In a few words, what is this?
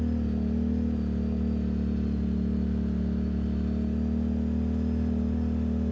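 engine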